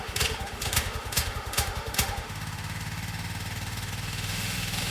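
Plate compactor's small petrol engine just after being started, running unevenly with irregular knocks for about three seconds, then settling into a steady idle.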